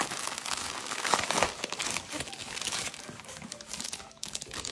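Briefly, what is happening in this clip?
Plastic packaging crinkling and crackling as it is handled: a plastic bag and bubble wrap being pulled out of a cardboard box. The crackle is dense and continuous.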